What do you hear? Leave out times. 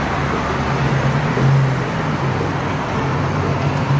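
Classic car engines running at low revs as cars roll slowly in, a steady low exhaust note with small rises and falls.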